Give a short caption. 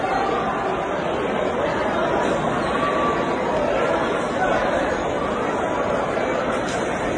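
Steady background chatter of many people talking at once, echoing in a large hall.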